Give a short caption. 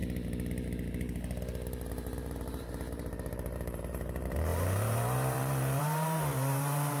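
Partner 351 two-stroke chainsaw idling.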